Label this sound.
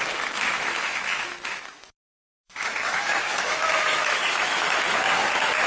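applause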